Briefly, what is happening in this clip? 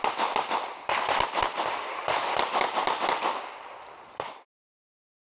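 Pistol gunfire during a USPSA stage run: about twenty sharp shots in quick strings of two to five, each ringing out with echo.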